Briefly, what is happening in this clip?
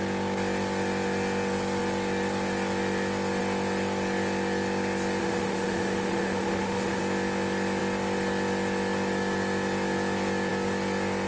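Air compressor motor running steadily at full load with a constant hum and hiss while it feeds a paint spray gun spraying 2K acrylic paint.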